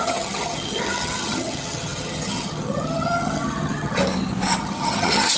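Hands handling a plastic LED bulb housing and its metal lamp cap, with a loud scraping rub lasting about a second, five seconds in. Faint animal calls and a low hum sit in the background.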